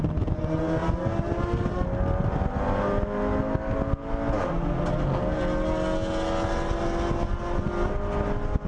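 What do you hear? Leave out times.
Audi S3 race car's turbocharged four-cylinder engine heard from inside the cockpit, pulling hard under acceleration over heavy road and wind noise. Its pitch climbs.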